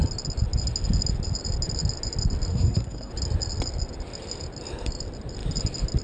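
Wind rumbling on the microphone with rod-and-reel handling noise during a fight with a fish, under a steady, pulsing high-pitched buzz.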